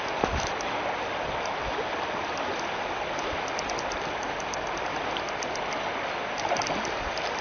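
Shallow river water running over stones in a steady rush, with a few small clicks, growing louder near the end.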